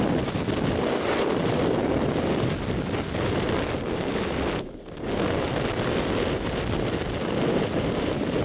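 Wind buffeting a helmet-mounted camera's microphone, mixed with the hiss and scrape of a rider sliding down a groomed snow slope. The noise drops out briefly about halfway through and grows quieter near the end as the rider slows.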